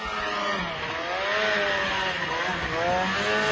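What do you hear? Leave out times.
Polaris snowmobile engine revving.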